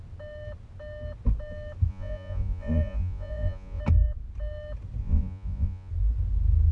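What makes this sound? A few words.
car chime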